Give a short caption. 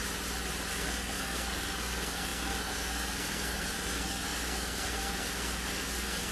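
Vapor honing cabinet running, a steady motor hum under the hiss of its nozzle spraying a slurry of glass bead and water at an aluminium cylinder head.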